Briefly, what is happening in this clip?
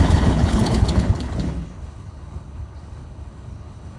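Honda EM10000 generator's V-twin petrol engine running steadily at full speed.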